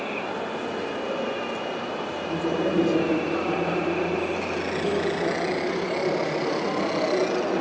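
Hydraulic pump of an RC Liebherr 946 model excavator whining as it drives the boom and bucket, its pitch shifting with the load, getting louder about two and a half seconds in. Crowd chatter underneath.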